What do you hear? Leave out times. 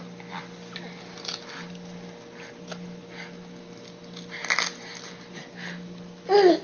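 A baby making short vocal sounds.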